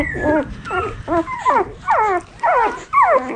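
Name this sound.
puppy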